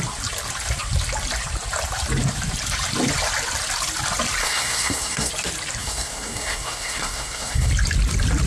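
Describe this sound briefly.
Water running from a pipe spout into a plastic basin, splashing and trickling steadily as leafy greens are swished and rinsed in it by hand.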